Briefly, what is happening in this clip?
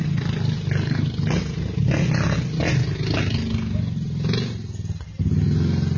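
Dirt bike engine running steadily on a rocky trail.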